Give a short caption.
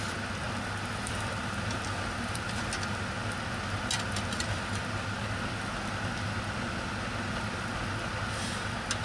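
Egg, cheese and bread frying in a non-stick pan: a steady sizzle over a constant low hum, with a few sharp clicks of the metal spatula on the pan.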